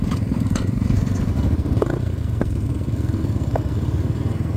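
Motorcycle engine idling close by, a steady low throb with a few light clicks over it.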